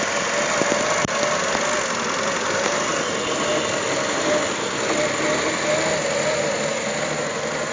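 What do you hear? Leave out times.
Mitsubishi 3.5-litre 24-valve V6 engine running at idle on its first start in two years, with the rough idle of a long-stored engine.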